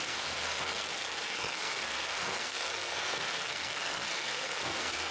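Fireworks giving off a steady crackling hiss that holds at an even level throughout.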